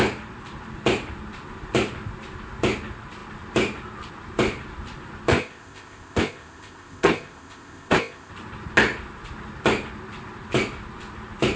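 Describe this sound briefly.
Jump rope turning.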